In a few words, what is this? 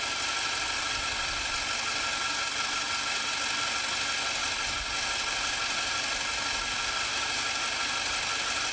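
car engine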